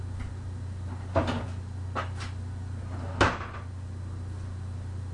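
Kitchen things being handled out of view: two sharp knocks about one and a half and three and a half seconds in, the second the louder, with lighter clicks between them, over a steady low hum.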